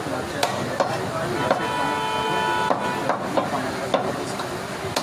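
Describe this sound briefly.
A meat cleaver chopping goat meat and bone on a wooden log chopping block: about ten sharp chops at an uneven pace, over steady butcher-shop background noise.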